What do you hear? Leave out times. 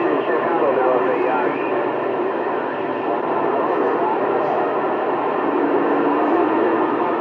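CB radio receiving long-distance skip on channel 28: garbled, overlapping voices of distant stations over band noise.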